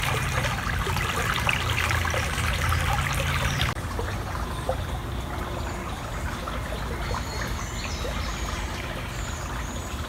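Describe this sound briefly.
Shallow creek water trickling and babbling over stones in a riffle.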